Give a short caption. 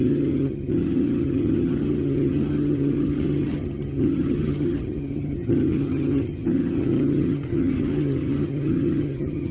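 Trail dirt bike engine heard from on the bike.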